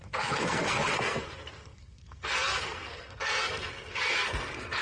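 Ruko 1601 amphibious RC truck driving through shallow creek water, its paddle-tread tires churning and splashing in bursts. The first burst, about a second long, is the loudest; three shorter, quieter spurts follow.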